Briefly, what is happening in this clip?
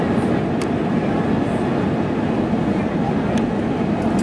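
Steady cabin noise of an airliner in descent, heard from a window seat over the wing: a constant low rush of engines and airflow with no change in level.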